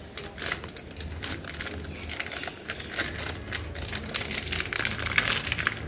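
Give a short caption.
Old gasket being scraped and peeled off the engine case of a Modenas ACE 115 motorcycle: a couple of knocks.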